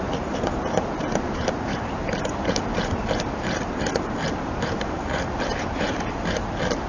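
North American beaver gnawing into a tree trunk: quick, irregular scraping bites of its incisors into the wood, a few a second, over a steady low background noise.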